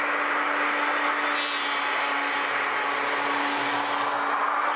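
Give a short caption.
Electric hand power planer running at full speed with a steady motor whine, shaving down a wooden paddle blade at a fine depth setting.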